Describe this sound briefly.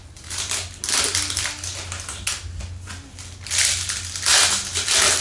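Trading card pack wrappers crinkling and tearing as they are ripped open by hand, in a series of irregular crackling bursts with short pauses between them.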